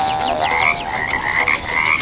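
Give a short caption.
A chorus of frogs croaking by the water: many short rising calls repeated over and over, over a steady high pulsing trill.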